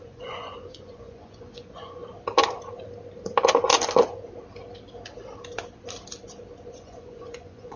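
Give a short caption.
Small clicks and taps of resin pen finials and a fountain pen being handled and screwed on.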